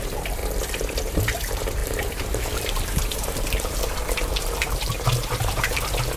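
Spring water trickling steadily from a gravity-fed village water spout, with many small drips and splashes.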